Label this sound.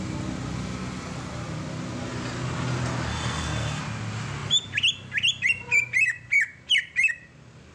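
leafbird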